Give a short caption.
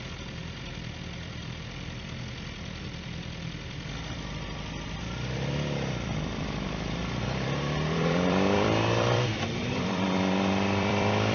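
Motorcycle engine heard from on board.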